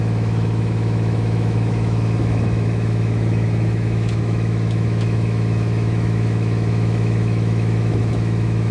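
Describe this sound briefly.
A river ferry's car-type inboard engine running hard at a steady speed, its exhaust loud through a silencer on the cabin roof.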